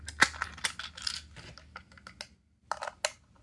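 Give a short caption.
Hard plastic parts of a Plarail toy train car being handled and taken apart, with clicks, knocks and rattling scrapes.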